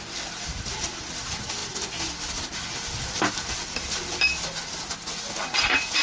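Plastic-gloved hands squishing and rubbing a whole raw chicken in soy sauce marinade in a glass bowl. Sharp knocks against the glass bowl come about three and a half and four and a half seconds in, one ringing briefly, and a quick cluster near the end.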